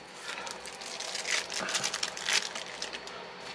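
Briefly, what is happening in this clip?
Wrapping crinkling and tearing as it is worked off a deck of game cards by hand, an irregular rustle with small sharp crackles.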